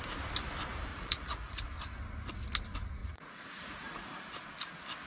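Chewing and light clicks of metal chopsticks against a stainless-steel bowl while eating, over a low rumble that cuts off about two-thirds of the way in.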